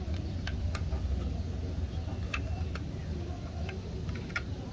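A few faint, sharp clicks, spaced irregularly over about four seconds, over a low steady hum.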